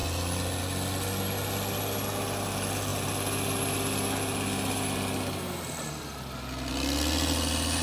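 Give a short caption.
Caterpillar D6R crawler bulldozer's diesel engine running steadily as the dozer pushes soil.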